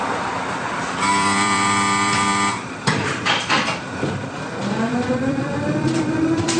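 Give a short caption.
Inside a Tatra T4D tram.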